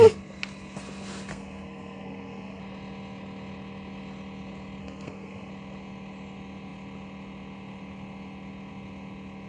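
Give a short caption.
A steady low hum with several even tones.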